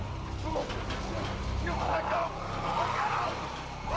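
Horror TV scene audio: a man crying out in panic and zombies growling, over a loud, dense low rumble.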